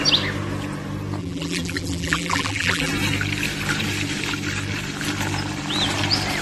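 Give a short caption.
Milk pouring in a steady thin stream into a wok, over a low steady hum.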